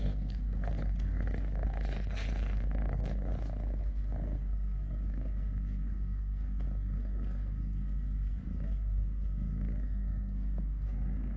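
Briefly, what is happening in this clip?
A kitten purring steadily, with brief scratchy noises now and then over it.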